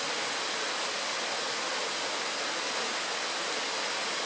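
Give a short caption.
Shallow mountain stream rushing steadily over a stony bed, an even, unbroken sound of flowing water.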